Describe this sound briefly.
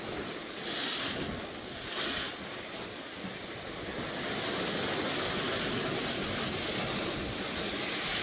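Rough sea surf breaking and foaming against rocks close by, a continuous wash with short louder hissing surges as waves hit.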